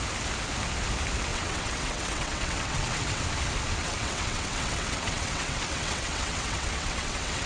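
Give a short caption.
Fountain water splashing and falling steadily, an even rushing hiss with no breaks.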